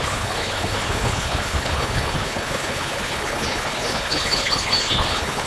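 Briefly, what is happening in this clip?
Outdoor ambience: a steady rushing noise, with brief high chirps scattered through it, like small birds calling.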